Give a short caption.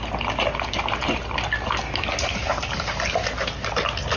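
Basset hounds eating from ceramic bowls: a steady stream of quick crunching and chewing sounds as they chomp through dry dog food.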